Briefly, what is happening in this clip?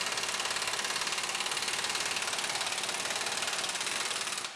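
Impact wrench with a 32 mm socket driving off a front axle nut.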